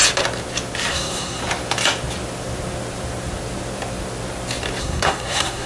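Pages of a large paperback picture book being handled and turned: a few short paper rustles and soft taps, the sharpest about a third of the way in and again near the end, over a low steady hum.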